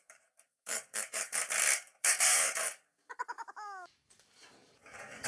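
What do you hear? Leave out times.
Central Pneumatic air hammer with a chisel bit chattering against sheet metal in three short bursts, breaking drilled-out spot welds on a truck's cowl panel.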